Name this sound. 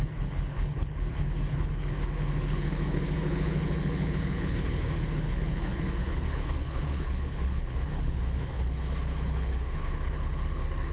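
diesel engine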